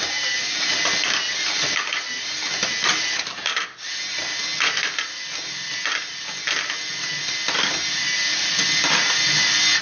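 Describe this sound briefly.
LEGO Mindstorms robot at work.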